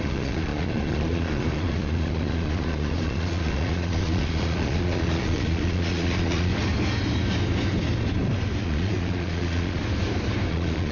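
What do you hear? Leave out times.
Diesel freight locomotives and their cars rumbling steadily past.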